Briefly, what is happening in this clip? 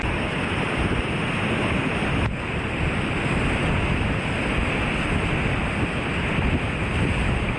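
Whitewater rapids of a mountain river rushing loudly over boulders: a steady, dense wash of water noise.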